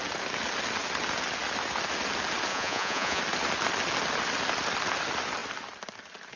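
Steady rain falling, a dense hiss of many small drop impacts, fading out about five and a half seconds in.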